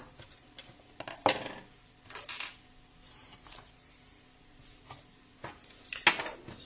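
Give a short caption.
Metal clinks, knocks and rattles of hands handling an opened desktop computer's steel chassis: a string of separate sharp sounds.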